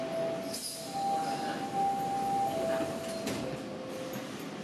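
Inside a Toronto subway car at a station: a sequence of steady tones alternating between a higher and a lower pitch, then stepping lower near the end, over the car's low rumble, with a couple of short knocks.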